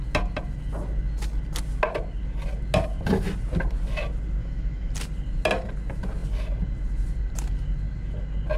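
A spoon scraping and tapping against a plastic blender jar while scooping ground spice powder into a small plastic bag. It makes irregular sharp clicks and knocks, a few louder taps among them, over a steady low hum.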